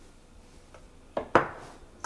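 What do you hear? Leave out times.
Kitchenware clinking and knocking: a few sharp knocks.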